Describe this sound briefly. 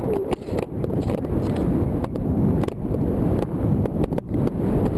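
Wind buffeting the microphone of an action camera held out on a pole from a tandem paraglider in flight: a loud, low rush of wind noise with irregular crackles and brief dropouts.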